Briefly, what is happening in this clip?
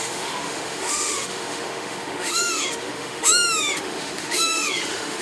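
Very young kitten, about 18 days old, mewing over and over.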